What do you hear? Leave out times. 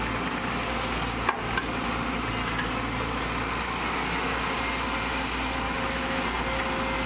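Diesel engine of a wheeled Samsung excavator running steadily as it digs dirt and loads a dump truck.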